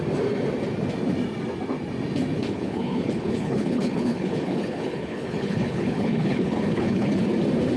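New Delhi–Amritsar Shatabdi Express passing close alongside on the adjacent track, heard from a train's open doorway: a steady rumble and clatter of its LHB coaches' wheels over the rail joints, growing louder near the end as its power car goes by.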